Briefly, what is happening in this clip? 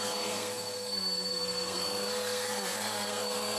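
Upright bagless vacuum cleaner running while pushed back and forth over carpet, its steady motor whine overlaid by a rush of suction that swells with each pass.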